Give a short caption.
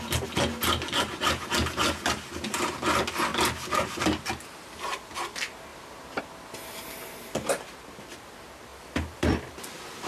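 Router plane taking short scraping cuts across the floor of a mortise in pine, levelling it to a set depth.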